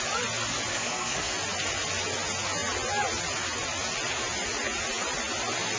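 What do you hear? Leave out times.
Swimming pool ambience.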